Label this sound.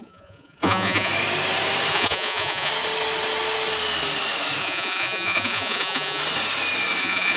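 table saw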